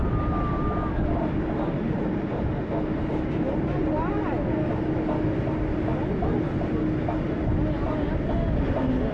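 Steady wind rushing over the microphone high up an Intamin drop tower, with a steady mechanical hum from the ride that fades out near the end. Faint distant voices drift in about three and a half seconds in.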